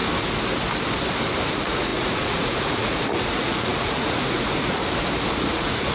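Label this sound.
bamboo knocking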